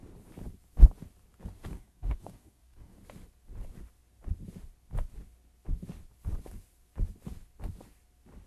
walk carpet
Walking on carpet in shoes
carpet, feet, floor, foot, footstep, footsteps, shoes, soft, step, steps, walk, walking